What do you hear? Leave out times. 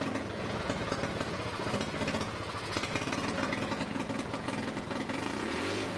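Predator 212 single-cylinder engine with a Mikuni carburetor, set up to run on alcohol, running steadily and revved up and back down several times on the throttle.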